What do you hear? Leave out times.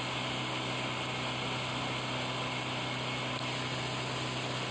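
Motorboat engine running at a steady speed, a continuous drone over water and wind hiss.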